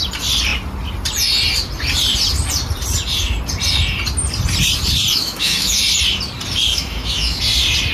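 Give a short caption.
Many birds chirping and calling continuously, a dense stream of short falling notes with no break.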